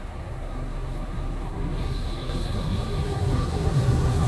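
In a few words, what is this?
freight train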